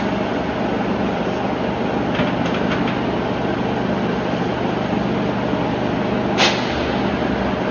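Sachman bed milling machine's table feed drive running at its maximum feed rate: a steady mechanical whir and hum. There is a sharp click about six seconds in.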